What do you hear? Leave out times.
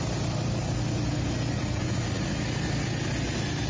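Steady engine and road noise in moving traffic, from a diesel coach and a truck a few metres away. It holds an even low note throughout, with no break or change in pitch.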